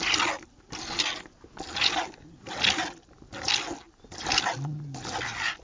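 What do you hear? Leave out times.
Cow being milked by hand.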